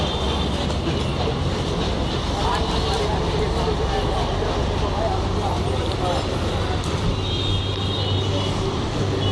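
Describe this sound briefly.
Road traffic.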